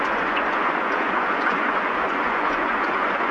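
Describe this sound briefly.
Steady rain falling.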